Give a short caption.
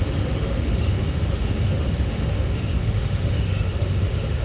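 Chicken deep-frying in oil in a wok over a gas burner: a steady low rumble under a sizzling hiss.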